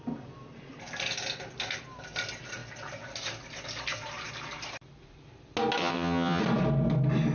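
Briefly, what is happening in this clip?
A big aluminium pot of herb soup bubbling as it simmers.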